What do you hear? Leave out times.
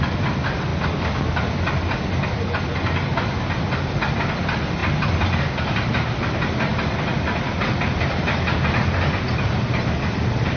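Steel roller coaster train running along its track.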